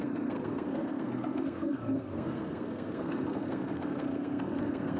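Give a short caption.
Off-road dirt bike engine running under varying throttle while being ridden, the revs dropping off briefly several times and picking up again.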